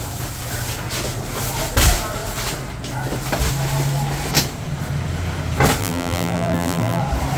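A few sharp knocks, the loudest about two seconds in and two more later, over a low steady hum.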